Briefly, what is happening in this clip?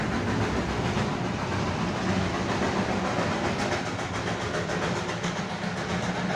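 Darjeeling Himalayan Railway narrow-gauge train running past close by, a steady rumble of its wheels on the rails.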